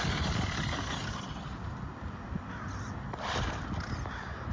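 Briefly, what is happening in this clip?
Arrma Infraction RC truck driving on dirt.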